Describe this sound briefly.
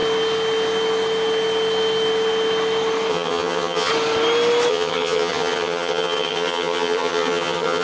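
Hoover upright vacuum cleaner running with a steady high whine.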